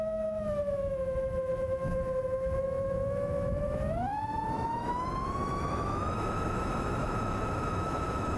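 A 6S FPV quadcopter's Emax Eco 2306 1700 kV brushless motors whining in flight, heard through the onboard camera. The pitch dips slightly about half a second in, then climbs steeply around three and a half seconds in as the throttle is punched for a full-speed run, and holds high, with wind rush growing underneath.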